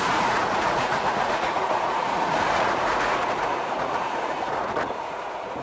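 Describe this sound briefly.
Coaches of a passing express train rushing by at speed on the adjacent track, their wheels clattering over the rail joints.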